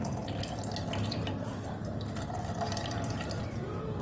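Whey trickling and dripping into a stainless steel bowl as a muslin bundle of fresh chenna is squeezed, a steady trickle with many small splashes.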